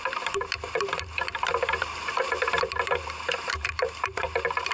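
Rain falling, with large drops tapping irregularly and rapidly on a hard surface close by. A low rumble comes and goes underneath.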